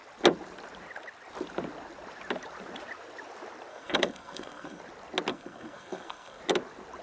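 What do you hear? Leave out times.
A wooden rowboat being rowed with a pair of oars: sharp wooden knocks of the oars in their oarlocks.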